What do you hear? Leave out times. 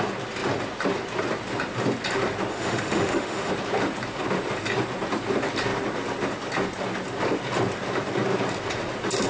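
Beko WMY 71483 LMB2 washing machine drum tumbling a load of dark laundry in water: sloshing and splashing with many small clicks, over a low motor hum.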